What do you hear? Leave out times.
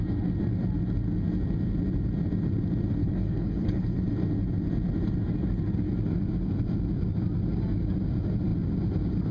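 Steady cabin noise of a passenger airliner on descent: a low, even drone of engines and rushing air with no change in level.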